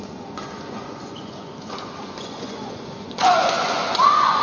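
A badminton rally with faint shuttlecock hits over steady hall ambience. About three and a half seconds in, loud voices suddenly shout as the rally ends and the point is won.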